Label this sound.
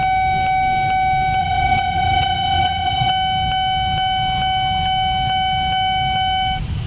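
crossing alarm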